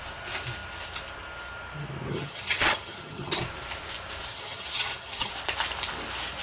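Bubble-wrap packaging crinkling and crackling as it is unwrapped by hand, with irregular sharp snaps throughout; the loudest snap comes about two and a half seconds in.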